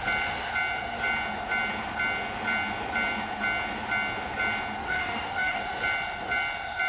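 Japanese railroad crossing warning bell ringing steadily in even repeated two-tone strokes, while an express train passes over the rails with a steady rushing and rumbling.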